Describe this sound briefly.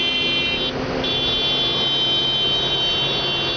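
A column of farm tractors drives past with diesel engines running.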